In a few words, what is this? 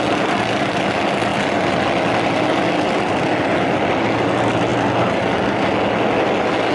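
dragster engine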